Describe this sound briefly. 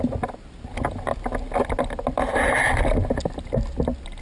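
Airsoft rifle firing on full auto.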